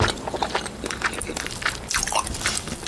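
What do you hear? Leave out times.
Close-miked eating: a person biting and chewing pieces of braised chicken adobo pulled off the bone by hand, with mouthfuls of rice. Irregular clicks, snaps and chewing noises come and go.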